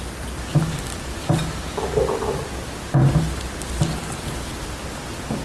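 Silicone spatula stirring thick financier batter in a glass bowl: faint squishing of the batter with several soft knocks of the spatula against the bowl, the loudest about two and a half seconds in and again near the end.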